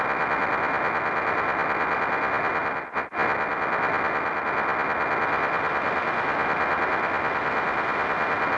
La Galaube-Tarn 81-France / Conspiracy And Crash/Lab01/Install+capt. sonores/Isio4 <++
CONSPIRACY AND CRASH0809022008
>CAPTATIONS SONORES DES FREQ.RADIO AM/ FLUX ALEATOIRE
>ANTENNE RELAI BASE MILITAIRE/
SOUS MARIN/FRANCE
INSTALLATION>